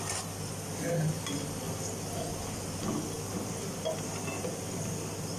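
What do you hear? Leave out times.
Perforated steel skimmer clinking several times against the frying pan and a steel plate as fried puffs are lifted out, over hot oil sizzling.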